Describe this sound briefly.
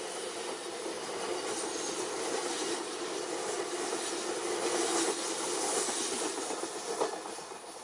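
Amtrak passenger train of bilevel cars passing close by, its wheels running on the rails.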